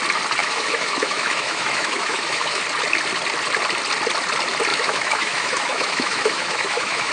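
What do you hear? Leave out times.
Small waterfall: water falling and running in a steady, unbroken rush with fine splashing, light and bright with little deep rumble.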